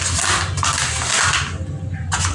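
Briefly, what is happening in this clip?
A spoon scraping and tapping inside a small plastic cup as bottled butter is scooped out: a quick irregular run of clicks and scrapes.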